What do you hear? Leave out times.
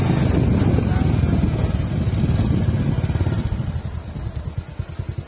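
Motorcycle riding with heavy wind and road noise.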